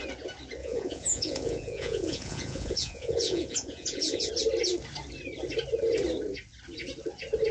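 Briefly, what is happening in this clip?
Many pigeons and doves cooing over one another, the low coos repeating without a break, with small finches chirping high above them.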